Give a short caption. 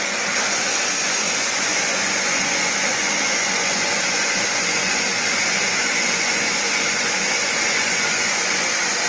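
Compressed air hissing steadily as the pressurised air receiver is vented to let the pressure fall.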